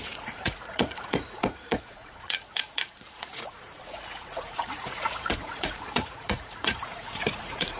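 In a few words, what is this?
pounding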